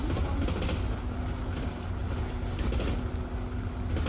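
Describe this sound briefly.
Interior of an Alexander Dennis Enviro400 double-decker bus on the move.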